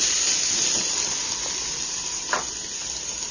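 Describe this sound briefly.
Cabbage, coriander leaves, chopped onion and tomato sizzling as they fry in an electric cooker's pot, with a steady high hiss. A ladle stirs the vegetables and knocks against the pot now and then.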